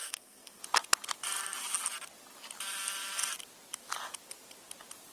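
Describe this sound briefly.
Handling noise on a hand-held camcorder as it is moved about.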